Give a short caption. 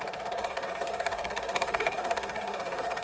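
Double 8 film projector running.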